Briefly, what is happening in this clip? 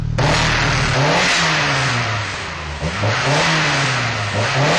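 VW Scirocco's 1.8-litre JH four-cylinder revved through a Remus sport exhaust with a Group A pipe, heard at the tailpipe.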